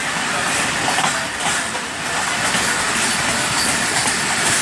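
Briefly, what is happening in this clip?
A passenger train running along the track, heard from inside the coach by the window: a steady rush and rumble of wheels on rails and wind.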